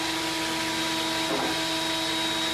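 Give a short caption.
DeWalt benchtop thickness planer and shop vac running together, with the vac drawing planer chips through a homemade cyclone separator.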